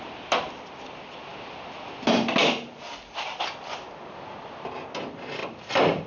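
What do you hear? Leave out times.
MIG welder welding a new steel outer wheel-arch repair panel into the car body, in four runs.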